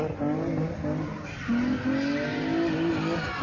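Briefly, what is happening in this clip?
Infiniti G35 coupe's V6 engine revving hard, its pitch swinging up and down again and again as the car drifts in circles, with tyres squealing and skidding on asphalt.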